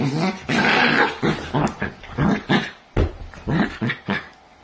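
Dachshund growling in play as it wrestles a person's hand: a run of short growls, with one sharp thump about three seconds in, then fading out near the end.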